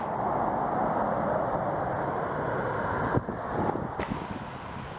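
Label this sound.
wind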